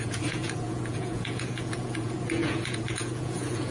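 Handling noise from a LINGDU D500 dash cam's plastic body being turned over in the hands: a scatter of light clicks and taps, bunched between about one and three seconds in, over a faint low hum.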